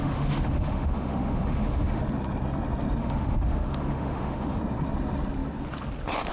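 Wind buffeting the camera microphone, a steady low rumble that swells unevenly, with a short rustle of handling near the end.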